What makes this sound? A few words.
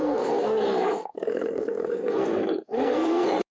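hippopotamus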